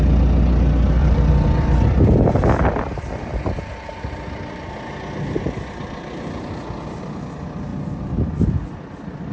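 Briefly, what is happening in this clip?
An engine idling steadily.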